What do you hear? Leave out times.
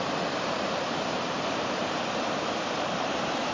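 Kaveri river waterfall tumbling in steps over rock ledges: a steady, unbroken rushing of water, strong in the hiss and weak in the low rumble.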